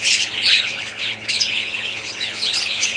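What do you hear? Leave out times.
A flock of caged cockatiels calling and chattering without a break, many high chirps and squawks overlapping into a dense chorus.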